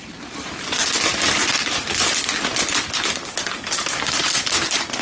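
Large plastic popcorn bag crinkling as it is handled and rummaged in, a run of quick irregular crackles that starts about half a second in.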